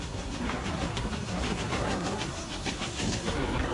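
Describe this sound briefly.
GWR Manor class 4-6-0 steam locomotive 7828 Odney Manor running along the line, heard from its tender, with a rapid regular beat under heavy wind buffeting on the microphone.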